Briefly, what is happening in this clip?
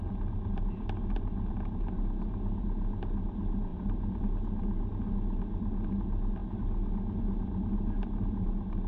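Cessna 172's piston engine and propeller running steadily, heard from inside the cockpit.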